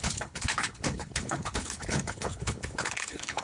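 Rapid, irregular thumping. It is a freshly gaffed yellowfin tuna beating its tail against the boat's deck.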